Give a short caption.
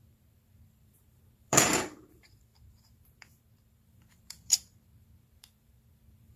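Thick poker-style game chips clicking and sliding against one another as a stack is shuffled in the hand.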